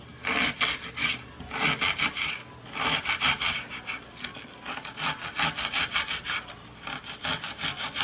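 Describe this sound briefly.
Kitchen knife dicing an onion on a wooden cutting board: short strokes in quick, irregular runs as the blade slices through the onion and meets the board.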